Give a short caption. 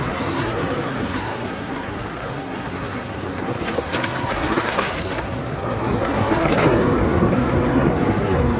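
Ocean surf breaking on a beach.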